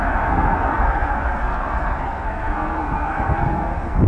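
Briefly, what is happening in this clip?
Boeing 747 jet engines at takeoff thrust during the takeoff roll: a steady, loud rushing noise over a deep rumble.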